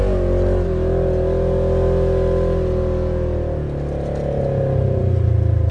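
Polaris RZR XP 1000 side-by-side's parallel-twin engine running along a dirt trail, its pitch sliding down about two and a half seconds in as it eases off, then building again near the end.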